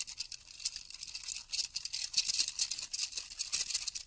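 Flexible Lego platform of plastic plates and bricks rattling and clicking in the hands as it is bent and flexed. It makes a dense run of small plastic clicks that grows busier about halfway through.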